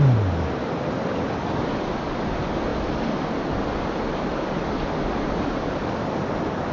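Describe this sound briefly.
Steady rush of a fast-flowing river.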